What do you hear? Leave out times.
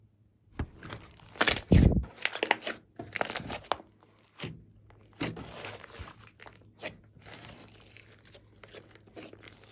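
Hands squeezing, stretching and folding a large ball of glossy slime with clay mixed in, making wet crackling pops and clicks.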